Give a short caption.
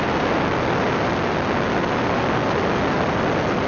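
Steady rush of wind and engine noise from a two-seat Airborne weight-shift microlight trike in cruising flight, its pusher propeller running.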